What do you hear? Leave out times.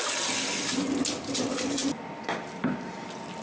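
Clatter and knocks of kitchen pots and utensils.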